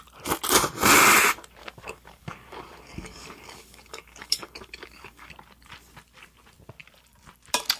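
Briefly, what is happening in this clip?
Close-miked eating of spicy cold naengmyeon noodles: wet chewing and crunching throughout.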